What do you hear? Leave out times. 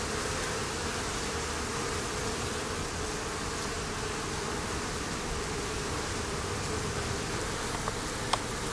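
Honeybees buzzing: a steady, unbroken hum of wingbeats.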